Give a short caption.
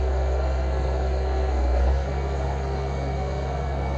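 Bobcat S300 skid steer loader's turbo diesel engine running steadily while the machine works its bucket and drives over gravel, with two brief swells in the engine sound.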